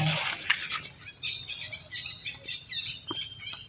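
Small birds chirping outdoors: rows of short, high chirps repeating several times a second, starting about one and a half seconds in. A low voice trails off at the very start, and a few faint ticks sound in between.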